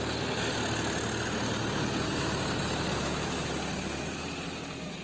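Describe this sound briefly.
John Deere 5405 tractor's diesel engine running steadily under load.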